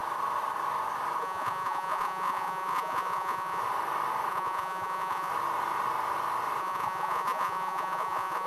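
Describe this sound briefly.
A few short high chirps over quiet background.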